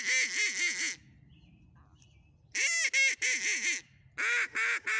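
Hand-held duck call blown hard by a beginner in three runs of rapid quacks, about six a second, each run lasting roughly a second. It is blown with too much force, with the caller's cheeks pumping.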